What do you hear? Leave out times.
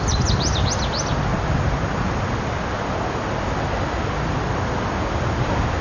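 Summer trackside ambience.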